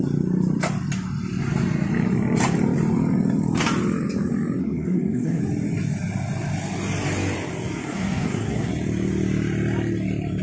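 A motorcycle engine running, its note swelling and easing a little midway, with three sharp metal clinks in the first four seconds.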